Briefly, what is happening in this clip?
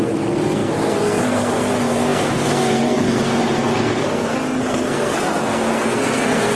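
Several Super Street dirt-track race cars with V8 crate engines running at speed in a pack. Their overlapping engine notes rise and fall steadily as the cars circle the track.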